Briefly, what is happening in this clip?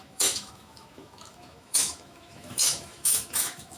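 Wet mouth sounds of eating rohu fish curry by hand: irregular sharp smacks and sucking noises while chewing and sucking a piece of fish off the bone.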